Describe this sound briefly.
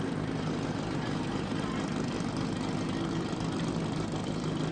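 Portable fire pump engine idling steadily, with an even low running note.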